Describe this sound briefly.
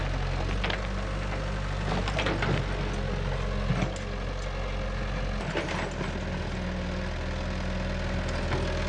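Kobelco mini excavator's diesel engine running steadily under digging load, with scattered knocks and scrapes as the steel bucket breaks into stony earth.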